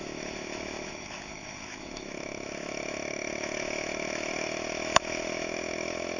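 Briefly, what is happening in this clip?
Honda Dax's small four-stroke single-cylinder engine running on the move, its note dipping and climbing again several times.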